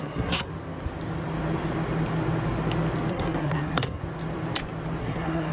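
A steady low hum throughout, with a few sharp clicks and crackles as a utility knife cuts open the plastic blister pack around new brake pads.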